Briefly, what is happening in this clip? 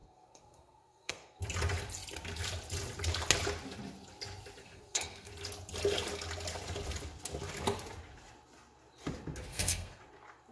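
Water running from a kitchen tap during dishwashing.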